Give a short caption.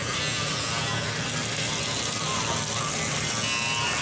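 Electric toothbrush buzzing steadily during tooth brushing.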